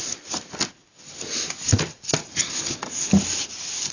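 Glossy paper catalogues being handled and their pages turned: irregular rustling and crinkling of the paper with several sharp snaps, the loudest near the end.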